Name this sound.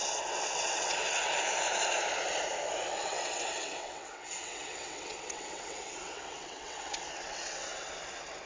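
balloon burner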